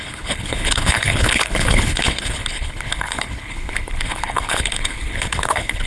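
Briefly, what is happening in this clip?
Mountain bike clattering and rattling as it is ridden fast over a bumpy dirt singletrack, tyres rumbling on the dirt.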